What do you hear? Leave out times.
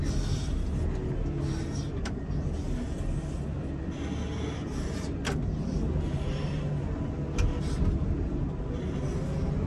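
Komatsu wheel loader's diesel engine running steadily, its pitch shifting a little, with a few sharp clicks or knocks.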